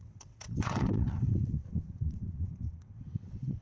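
Low, uneven rumbling on the microphone, typical of wind or handling noise on a handheld camera, opening with a brief rush about a second in. A few faint clicks come just before it.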